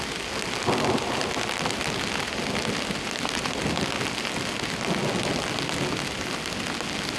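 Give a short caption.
Steady rain.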